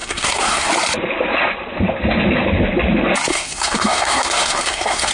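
A hooked rohu thrashing and splashing repeatedly at the surface of the pond as it is played on a bent rod.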